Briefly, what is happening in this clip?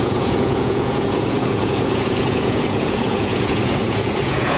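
Race car engines running in the staging lanes at a drag strip, a steady low drone.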